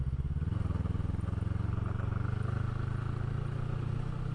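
Suzuki GSR250F's 248 cc parallel-twin engine running steadily at low revs while the bike is ridden slowly. The pitch steps up slightly a little under a second in, then holds level.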